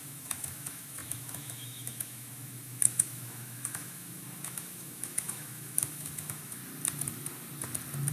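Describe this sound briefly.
Computer keyboard keystrokes: irregular, scattered clicks as a password is typed, over a low steady hum.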